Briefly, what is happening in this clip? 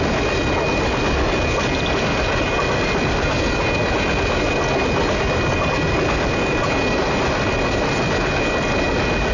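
Empty coal train cars rolling steadily past at close range, a constant loud rumble and clatter of steel wheels on rail, with a thin steady high-pitched whine over it.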